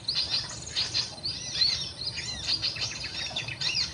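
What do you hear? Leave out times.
Dense, continuous high-pitched chirping of many small birds, one call overlapping the next.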